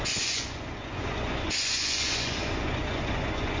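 Compressed air hissing from the truck's air-suspension valves in two bursts, a short one near the start and a longer one about two seconds in that fades away, as the ride height is adjusted. A steady low engine rumble runs underneath.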